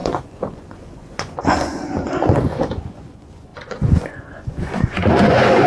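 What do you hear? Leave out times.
Heavy cloth curtains being drawn across a motorhome's cab windows: the fabric rustles and the runners slide along the rail.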